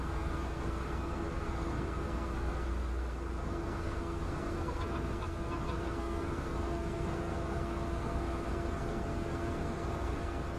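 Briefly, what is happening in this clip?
Motorcycle engine running at a steady cruising speed, its note holding level, under heavy low wind rumble on the microphone.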